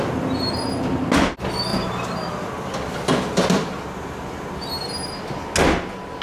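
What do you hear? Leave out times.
Wall oven door opening and shutting and a metal baking sheet sliding on the oven rack: a series of clanks and knocks.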